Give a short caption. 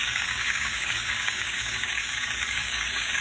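Pieces of salt cod frying in hot oil in a pan, a steady loud sizzle.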